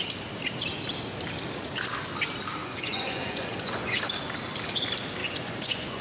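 Large sports hall ambience: a steady background of crowd and room noise, broken by scattered short high-pitched squeaks and sharp clicks, typical of fencers' shoes on the piste and blades meeting.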